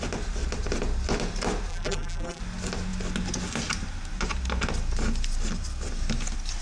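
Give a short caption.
Plastic clicks, taps and scrapes of a trim tool prying the tweeter cover off a Mercedes-Benz GLE's door panel, irregular and scattered.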